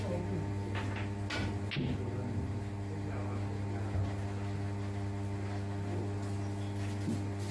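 A pool shot: two sharp clacks close together about one and a half seconds in, the second the loudest, as the cue strikes the cue ball and billiard balls collide, with fainter ball knocks later. A steady electrical hum runs underneath.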